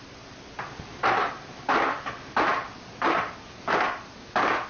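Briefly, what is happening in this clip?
Metal forks and knives rapped on a table in unison by a row of people, sharp taps in a drill rhythm.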